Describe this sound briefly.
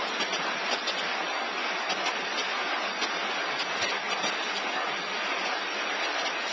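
Paper take-away box forming machine running: a steady, dense mechanical noise with faint scattered ticks.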